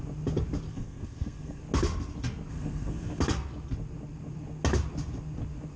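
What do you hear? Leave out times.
Mountain coaster cart riding up the uphill section of its steel tube track.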